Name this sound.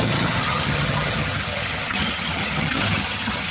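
dirt bike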